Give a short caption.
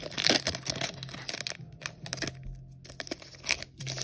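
Foil wrapper of a Pokémon trading-card booster pack being torn open by hand and crinkled as it is worked apart.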